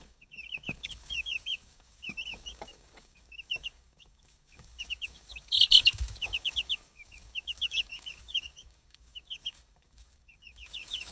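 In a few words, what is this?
chick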